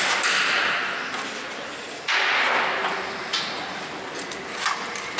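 Plastic shroud of a 2011 Ford Edge electric radiator fan assembly scraping and knocking against the surrounding parts as it is worked by hand into its place in front of the radiator. There is a loud scrape about two seconds in, and a few sharp knocks follow near the end.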